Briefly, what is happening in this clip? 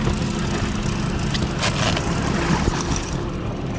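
Suzuki outboard motor idling, a steady low hum that does not change pitch, under wind and water noise.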